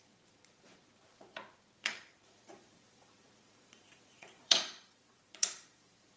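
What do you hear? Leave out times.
Small walnut and boxwood boxes and pieces being set down and moved on a wooden tabletop: a handful of separate wooden clicks and taps.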